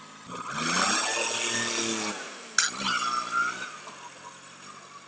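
Massey Ferguson 260 Turbo tractor's diesel engine working under load as its front blade pushes chopped fodder in a silage pit: the revs rise about half a second in and fall back, dip once more, then settle quieter. A single sharp click comes about two and a half seconds in.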